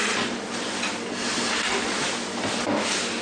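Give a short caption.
Small hand tools, a plastic snap-off utility knife and a pencil, being set down on a foam board and picked up: a series of sharp clicks and knocks.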